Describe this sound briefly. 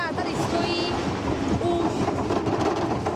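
Steel roller coaster train climbing the lift hill, a steady noise of the cars running on the track. Riders' excited voices break in over it a few times.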